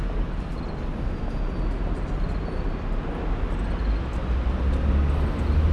London, UK - Walking with Crickets
Continuing a sonic trend that originated in China during the Tang Dynasty, sound artist Lisa Hall from London College of Communication guides a group on a sound walk, each member carrying a small speaker playing sounds of a cricket. Binaural recording employing PM-01 Luhd microphones into a Tascam DR-05.